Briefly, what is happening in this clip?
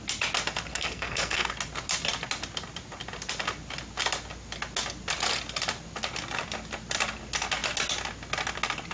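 Hard plastic parts of a toy robot clicking and clattering in the hands as they are handled and fitted together: a quick, irregular run of clicks and taps.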